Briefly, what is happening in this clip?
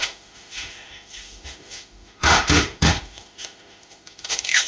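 An eggshell being cracked on the rim of a small bowl and broken open.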